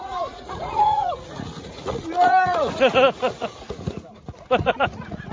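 Children's voices calling out and squealing, with rapid laughter about halfway through and again near the end.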